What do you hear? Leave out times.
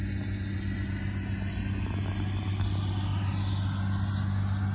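A car engine running steadily with a low hum.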